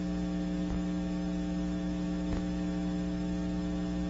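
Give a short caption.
Steady electrical mains hum with faint hiss and a few faint clicks, on an otherwise empty soundtrack.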